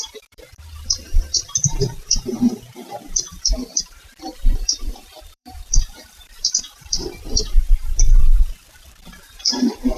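Computer mouse buttons clicking faintly and irregularly, a couple of dozen sharp clicks, with low dull rumbles of the hand and mouse on the desk between them.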